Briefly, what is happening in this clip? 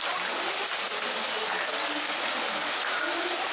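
Marinated soya chunks deep-frying in hot oil.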